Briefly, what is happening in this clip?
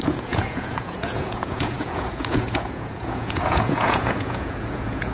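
Scattered light clicks and taps of handling.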